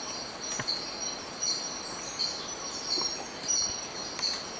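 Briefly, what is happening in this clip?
Rainforest ambience: a steady, high-pitched pulsing chorus of insects, with scattered faint bird chirps.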